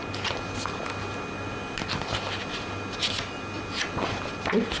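Paper pages of a picture book being handled and turned, rustling and crinkling in a handful of short, sharp bursts.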